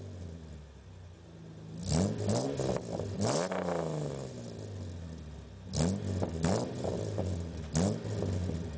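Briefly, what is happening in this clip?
Ford Ranger 3.0-litre V6 running through a true dual exhaust with a crossover and Cherry Bomb mufflers, idling and being revved.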